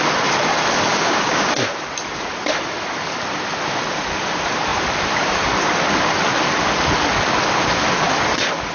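Steady rushing noise like running water, with a sharp knock about one and a half seconds in, another a second later and one near the end.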